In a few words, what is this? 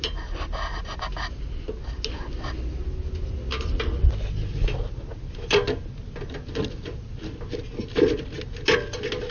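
wiring harness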